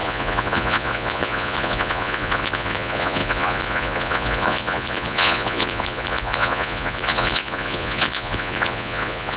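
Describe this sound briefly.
Chicken legs sizzling and bubbling in a steel wok of dark sauce over a wood fire.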